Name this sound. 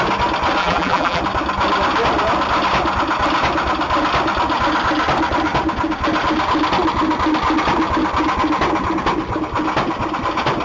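stationary engine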